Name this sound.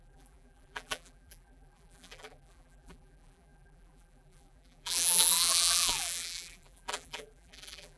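electric drill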